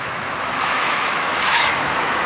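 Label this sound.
spoon; traffic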